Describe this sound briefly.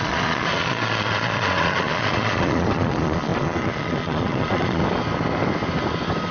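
Outboard motor running with the boat under way.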